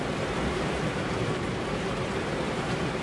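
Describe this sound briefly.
Heavy rain falling, a constant even hiss with no thunder or single drops standing out.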